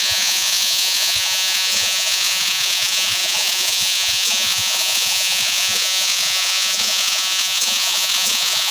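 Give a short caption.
Potato and cauliflower pieces sizzling steadily as they fry in oil in a pan, stirred now and then with a spatula.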